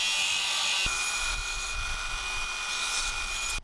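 Cordless angle grinder with a cutoff wheel cutting through a metal rod held in a bench vise, a loud high-pitched grinding whine. The tone changes about a second in, and the grinder stops abruptly near the end.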